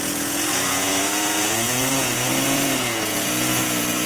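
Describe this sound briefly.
Small petrol engine of a lure-coursing machine.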